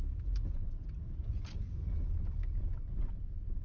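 Low, steady engine and road rumble inside the cabin of a moving car, with a few scattered light clicks.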